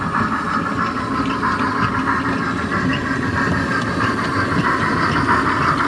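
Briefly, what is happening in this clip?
A 00 gauge model coal train running along the layout's track.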